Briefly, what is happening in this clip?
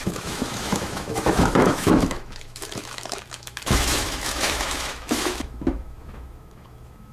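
Unpacking a cardboard box: packing tape slit with a cutter, cardboard flaps and inserts scraping and rustling, and plastic wrapping crinkling, with scattered knocks as parts are handled.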